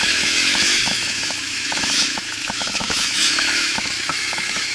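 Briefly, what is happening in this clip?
Yamaha TT-R125 dirt bike's single-cylinder four-stroke engine running under way, its pitch rising and falling as the throttle opens and closes. Frequent short knocks and rattles come from the bike jolting over the rough trail.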